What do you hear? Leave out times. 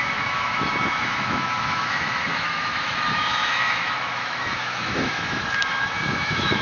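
Case IH Maxxum 120 tractor engine working steadily under load as it pulls a five-furrow plough through the soil, with a steady high whine over its drone.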